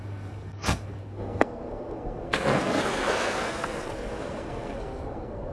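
Water splashing: a noisy rush that starts abruptly and fades over about three seconds.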